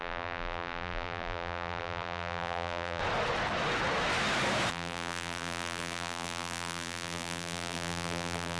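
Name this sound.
jet engine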